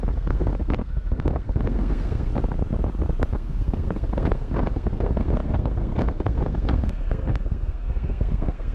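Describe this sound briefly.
Wind buffeting the microphone of a moving motorcycle, over the rumble of its engine and tyres.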